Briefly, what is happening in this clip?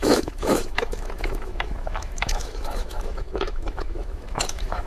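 Rice noodles slurped from spicy broth and chewed.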